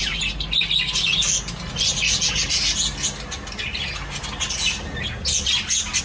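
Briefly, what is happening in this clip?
A flock of budgerigars chattering, with many quick, sharp squawks and chirps overlapping in bursts.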